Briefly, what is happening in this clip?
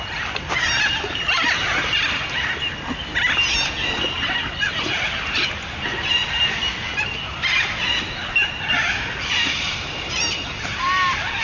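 Horse eating chaff and grass off the ground.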